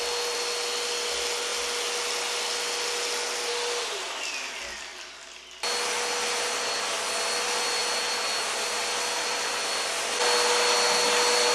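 Vacuum cleaner running with a brush nozzle on its hose. About four seconds in, its motor whine falls in pitch and fades as it winds down. A second or so later it is abruptly running again, a little louder near the end.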